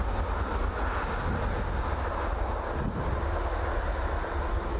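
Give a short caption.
Rolls-Royce Trent 700 turbofans of an Airbus A330-200 at takeoff thrust during the takeoff roll.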